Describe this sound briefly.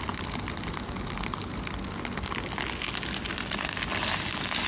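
Egg sizzling in a hot wok while a metal ladle scrapes and knocks against the pan as it is stir-fried.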